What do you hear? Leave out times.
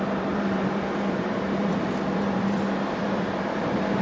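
Steady machinery hum of the container ship Ever Given passing close: a constant low drone over an even wash of noise.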